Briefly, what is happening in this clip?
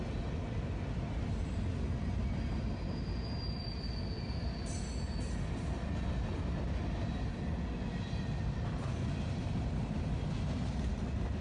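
Covered hopper cars of a freight grain train rolling past close by: a steady low rumble of steel wheels on the rails.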